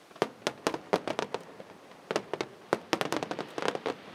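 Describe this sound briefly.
Fireworks display.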